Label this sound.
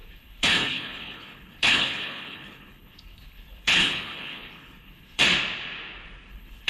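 pistol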